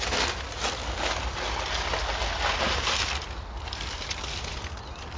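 Paper rustling and crackling as it is fed into a burning metal fire basket: several short rustling, crackling bursts, over a low steady rumble.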